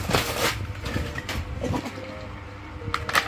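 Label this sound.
snack packet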